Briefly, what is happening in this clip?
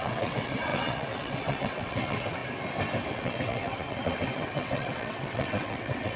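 Indian Railways electric locomotive and its long passenger train running past on the track: a steady, loud rush and clatter of wheels on the rails.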